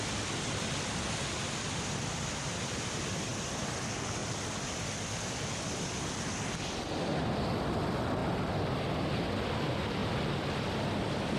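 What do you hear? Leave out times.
Whitewater pouring over a small river drop close by, a loud steady rush.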